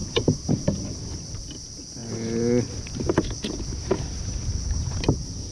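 Irregular knocks and thumps of handling gear and a caught fish on a kayak, with a brief pitched tone about halfway through.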